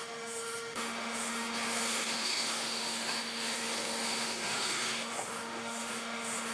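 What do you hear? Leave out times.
Electric power tool working wood: a steady motor hum under a rough rasping of the tool against the wood.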